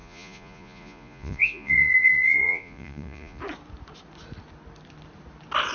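Shih Tzu puppies yelping while they play, with one short, sharp yelp about five and a half seconds in. About one and a half seconds in, a high, steady whistle-like tone lasts about a second and is the loudest sound.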